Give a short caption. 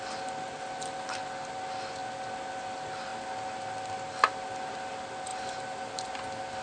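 Craft knife blade scraping under old electrical tape and the tape being peeled off a plastic key fob case: faint small scratches and clicks.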